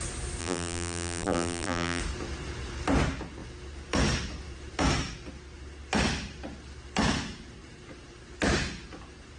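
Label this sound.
hammer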